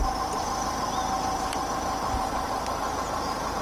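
Narrowboat diesel engine running steadily: a low rumble with a faint steady whine over it.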